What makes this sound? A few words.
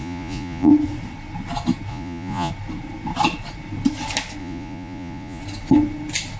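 scissors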